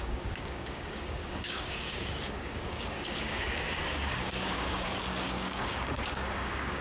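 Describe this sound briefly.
A car driving past on the street.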